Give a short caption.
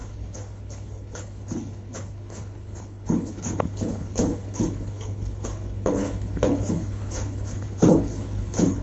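Chef's knife chopping garlic on a wooden cutting board.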